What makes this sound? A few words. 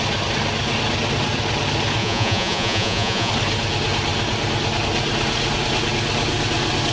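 diesel locomotive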